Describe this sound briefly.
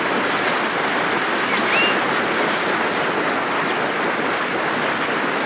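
Shallow river running over a stony bed: a steady rush of moving water.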